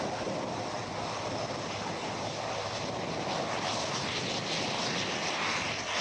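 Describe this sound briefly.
BAe Jetstream 41's twin Honeywell TPE331 turboprop engines running loud and steady as the aircraft moves along the runway, with a strong hiss over a deeper engine note.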